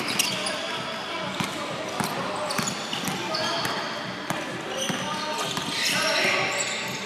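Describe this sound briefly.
Basketball game in a gym: a hubbub of spectators' and players' voices, with a basketball bouncing on the court and scattered sharp clicks.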